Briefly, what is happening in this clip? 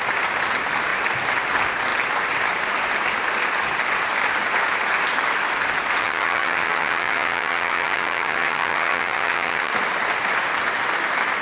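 Audience applauding steadily without a break.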